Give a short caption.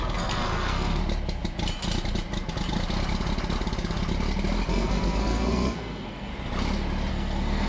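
Large tractor diesel engine running just after being started on a single 12-volt battery, heard inside a metal shed. The exhaust stack's flapper cap is open.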